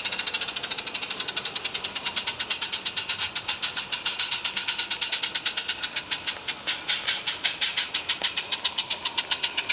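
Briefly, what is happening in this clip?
Roundhouse Jack 0-4-0 live-steam garden-railway locomotive chuffing in a rapid, even rhythm as it hauls a train of loaded sand wagons.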